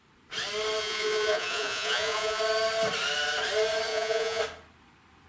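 Finch robot's small geared wheel motors whining as it drives and turns, starting about half a second in and cutting off about four seconds later. The pitch shifts several times as the robot changes speed or direction.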